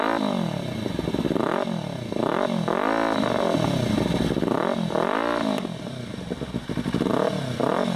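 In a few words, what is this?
motorcycle exhaust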